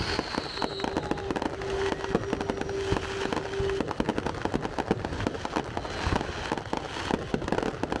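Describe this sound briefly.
Aerial fireworks display: shells bursting in quick succession, a dense run of booms and crackle with no let-up.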